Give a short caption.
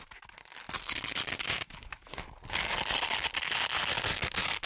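Velcro hook circle peeled off knit fabric close to the microphone.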